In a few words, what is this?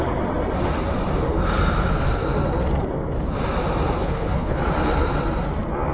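breathing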